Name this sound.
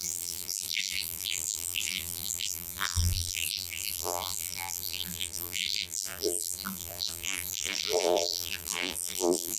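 shower sprayer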